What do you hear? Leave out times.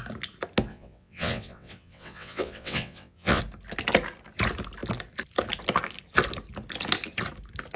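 Slime being squeezed and pressed by hand: a dense, irregular run of wet clicks and small pops.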